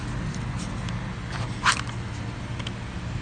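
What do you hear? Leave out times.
JisuLife handheld fan switched on: its small motor hums while the airflow buffets the microphone with a low rumble.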